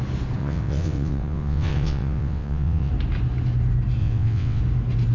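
A steady low mechanical hum, with a couple of short knocks about a half and one and a half seconds in.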